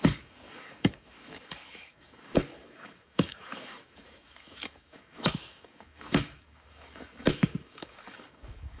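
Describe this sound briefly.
A small camping axe striking and splitting short rounds of dry, hard spruce.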